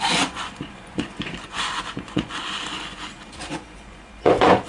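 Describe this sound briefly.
Starter cord being threaded out through the guide hole of a lawn-tiller recoil starter housing and drawn through by hand: faint rubbing and small clicks of cord and fingers on the metal housing.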